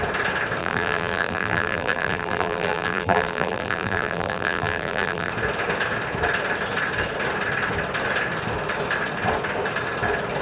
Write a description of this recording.
Recording of squeaking and gabbling moving staircase. Recorded with Olympus LS-P4